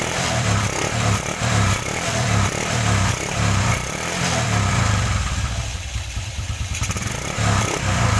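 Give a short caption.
A Motorstar X110's 110cc single-cylinder four-stroke engine runs just after starting, freshly tuned up with its valve clearances reset.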